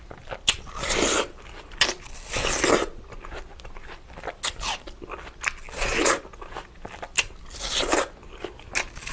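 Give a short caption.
Close-miked bites and chewing of crisp watermelon.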